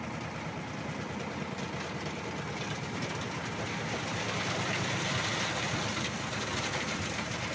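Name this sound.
tractor engine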